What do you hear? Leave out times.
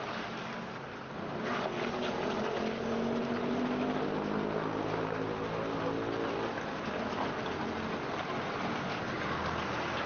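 Water pouring steadily from a large plastic bottle into a stainless steel pot, over the engine sound of road traffic.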